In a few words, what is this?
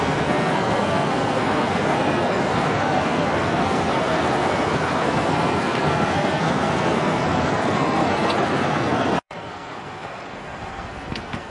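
creek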